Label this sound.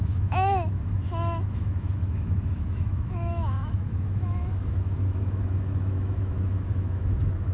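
baby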